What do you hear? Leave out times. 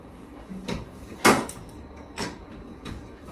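Irregular metallic knocks and clanks of a hand tool on a boiler's pipe fittings as the copper pipework is being disconnected.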